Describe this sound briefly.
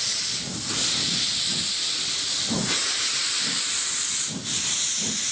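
Steam locomotive A 428 hissing steadily, its cylinder drain cocks blowing steam.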